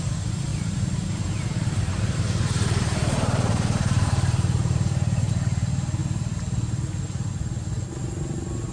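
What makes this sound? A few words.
motor vehicle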